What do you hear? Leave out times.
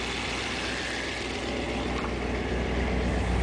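Chevy V8 in a Datsun 240Z idling steadily, a deep low rumble from its twin exhaust tips.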